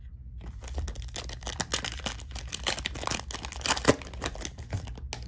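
Plastic trading-card pack wrapper being torn open and crinkled, a dense run of crackles starting about half a second in and lasting about four and a half seconds.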